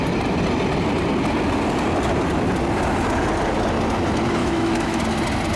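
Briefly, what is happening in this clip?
BR Class 37 diesel locomotive running past at the rear of a train and drawing away, its English Electric diesel engine and wheels on the rails mixed together.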